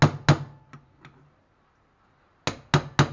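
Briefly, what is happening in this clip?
Steel pincers used as a hammer, tapping on a car alternator's rotor and stator: three quick runs of six or seven metal-on-metal knocks, each with a short ring.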